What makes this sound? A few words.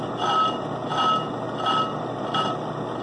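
brake lathe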